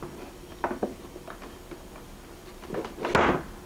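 Light wooden taps and clicks as a plywood speaker stand and speaker are handled, then one louder knock about three seconds in as the Mackie FreePlay Live speaker cabinet is set down onto the stand.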